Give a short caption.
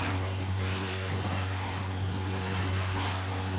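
Small waves washing on the shore with wind on the microphone.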